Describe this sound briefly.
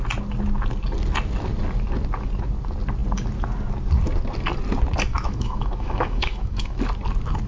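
Close-miked eating of sea snails in sauce: chewing and biting on the soft meat with many sharp, irregular wet clicks and smacks.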